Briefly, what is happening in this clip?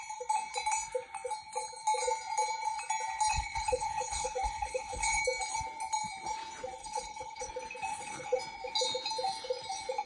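Many sheep bells clanking and jingling on a grazing flock, a continuous irregular jangle of overlapping metal bell tones.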